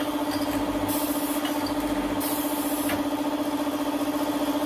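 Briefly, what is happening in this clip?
A few light knocks of hardwood pieces on a metal saw table come first. After a short break, a pneumatically clamped woodworking machine cuts, with repeated hisses of air from its clamp cylinder.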